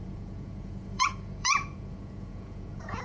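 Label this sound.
puppy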